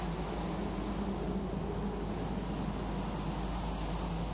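Steady drone of an oil tanker's running machinery on deck: an even low hum under constant noise, without change.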